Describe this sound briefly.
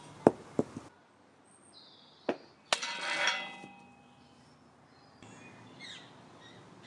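Sharp knocks and clatters of a cricket ball being bowled in a practice net, coming in several clusters as the ball lands on the artificial pitch mat and is stopped. Birds chirp faintly between them.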